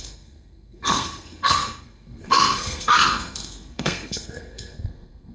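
Pug puppy barking: about seven short barks, mostly in quick pairs, dying away about four seconds in.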